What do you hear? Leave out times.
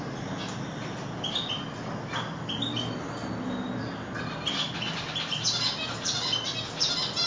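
Eurasian siskins giving short, high chirping calls again and again.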